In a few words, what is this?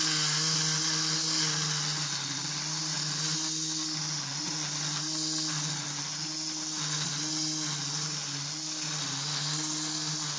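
string trimmer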